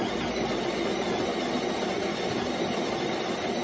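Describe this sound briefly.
Spinn coffee machine starting an espresso cycle.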